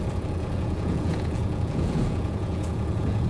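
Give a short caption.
JR Hokkaido KiHa 40 diesel railcar standing still with its diesel engine idling.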